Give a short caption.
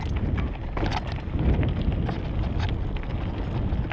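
Mountain bike rattling and clattering down a rocky, rooty trail, with frequent sharp knocks as the wheels hit rocks and roots.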